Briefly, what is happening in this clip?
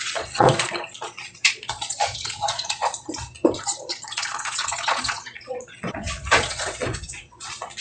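Milky liquid sloshing and splashing as a plastic dipper scoops and pours it in a metal basin.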